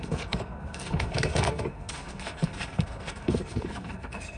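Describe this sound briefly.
Intermittent clicks and knocks in a few short clusters, over a faint steady background.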